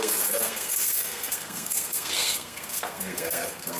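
Indistinct voices talking in short snatches, with light metallic jingling and clinks throughout.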